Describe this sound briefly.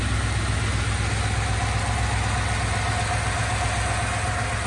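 Ford 7.3-litre gasoline V8 idling steadily shortly after a cold start, at a raised cold idle of just under 1,000 rpm.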